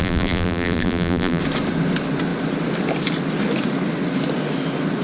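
Scattered small clicks and light rattles from hands working loose an engine's wiring harness and connectors, over a steady low hum.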